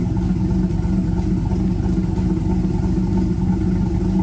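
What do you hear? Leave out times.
4.8-liter LS V8 with a low lobe-separation Little Chopper cam running steadily at low speed through its exhaust.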